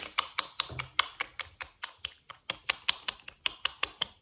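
Plastic lip-gloss tube clicking in the hands: a quick, even run of sharp taps, about five a second, that stops shortly before the end.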